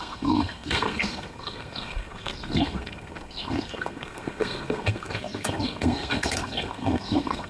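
Puppies grunting and snuffling over food, amid rustling of a plastic food bag and knocks of a plastic container being handled. Sharp clicks stand out about a second in and again around six seconds in.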